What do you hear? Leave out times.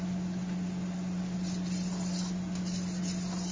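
Steady loud machine hum of a commercial kitchen.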